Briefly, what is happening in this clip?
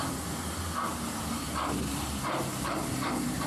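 Steam locomotive working.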